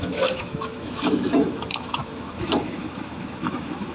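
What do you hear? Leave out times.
Scattered sharp clicks and light taps of a small metal-bodied electrical part being handled and taken apart on a plastic lid, over a steady low background noise.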